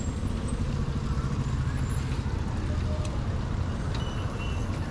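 Steady low rumble of wind buffeting a body-mounted camera's microphone and tyre noise from a mountain bike being ridden along a paved road, with a few faint short high chirps.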